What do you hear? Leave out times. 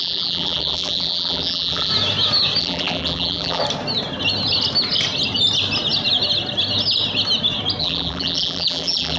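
A crowd of chicken chicks peeping, many short high-pitched peeps overlapping without a break.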